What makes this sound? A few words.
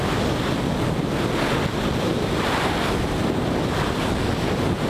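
wind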